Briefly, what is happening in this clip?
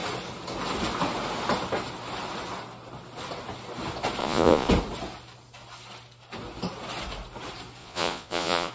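The insulated fabric of a hub-style ice shelter rustling and swishing as its walls are pulled out and set up.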